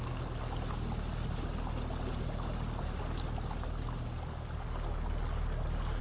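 Motorboat engine running steadily with a low hum as the boat cruises, with water rushing and splashing along the hull. It gets a little louder about four and a half seconds in.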